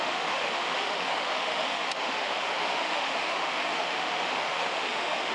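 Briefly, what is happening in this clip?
Small waterfall cascading over stepped rock ledges: a steady, even rush of falling water.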